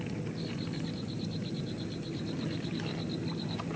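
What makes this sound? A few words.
frog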